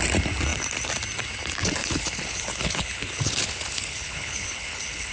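Night ambience of steady high-pitched insect chirring, with a louder pulse of it at the start and a few faint scattered clicks.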